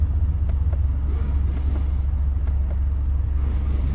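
Isuzu NPR diesel engine idling steadily, heard from inside the cab as a constant low rumble. A couple of faint clicks come about a second in, from the instrument-cluster menu button being pressed.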